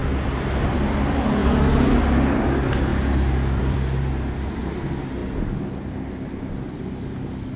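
A motor vehicle passing close by on the street: a low engine hum with road noise that swells to its loudest about two seconds in, then fades away.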